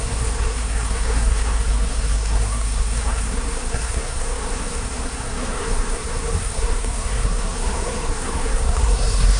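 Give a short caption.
Flying insects buzzing, a steady drone that wavers slightly in pitch, over a low rumble.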